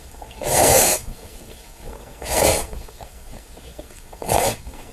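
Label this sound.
slurping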